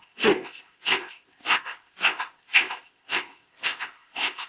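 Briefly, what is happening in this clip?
Wooden pole plunged again and again into a wooden crusher box of grapes, mashing them.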